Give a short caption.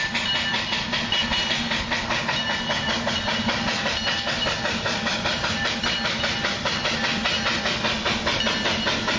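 Robert Dollar Co. No. 3 steam locomotive passing close by with a passenger train: fast, even exhaust chuffs over the hiss of steam. After about two-thirds the chuffing gives way to the steadier rolling and clatter of the coaches going by on the rails.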